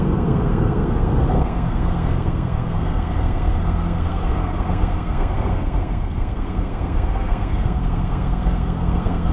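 Wind buffeting the microphone over the steady engine note of a Yamaha R15 V3 sport bike's single-cylinder engine while riding at cruising speed. The sound changes about one and a half seconds in as the ride cuts to another stretch of road.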